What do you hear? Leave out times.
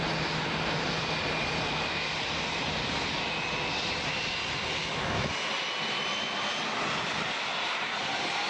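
Boeing 737 MAX jet engines (CFM LEAP-1B turbofans) running steadily as the airliner comes in on final approach and lands.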